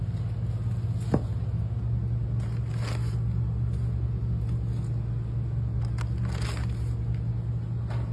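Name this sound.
cleaver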